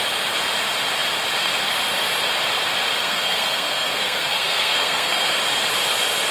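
Strong wind blowing steadily, an even rushing noise with no let-up.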